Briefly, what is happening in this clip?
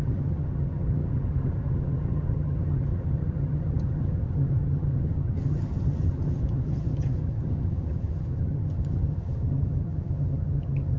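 Car cabin while driving.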